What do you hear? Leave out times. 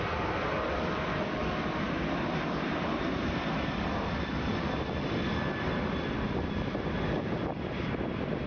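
Boeing 737 twin-jet on its takeoff roll, engines at takeoff thrust.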